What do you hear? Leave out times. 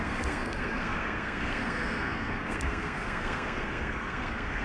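Crows and rooks calling as a flock flies off from the roost, set against a loud, steady city rumble with a low hum.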